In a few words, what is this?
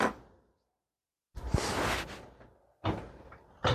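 metal parts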